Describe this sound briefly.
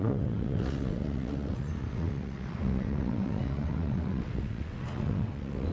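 Busy city-street traffic: a steady hum of motorbike and car engines passing, with a few light clicks.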